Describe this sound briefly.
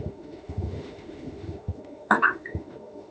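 Soda being poured in small splashes from a plastic cup into plastic cups of water, with light knocks of the cups on the table.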